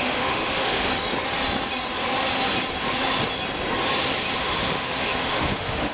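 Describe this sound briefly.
Freight cars of a long train rolling past close by, steel wheels clicking over the rail joints above a steady rumble.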